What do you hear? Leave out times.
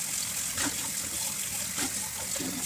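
Kitchen tap running steadily into a sink while dishes are washed by hand, with a few sharp knocks of dishware.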